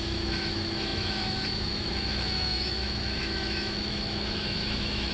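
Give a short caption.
Angle grinder fitted with a hoof-trimming wheel running steadily, a continuous motor whine over a low hum.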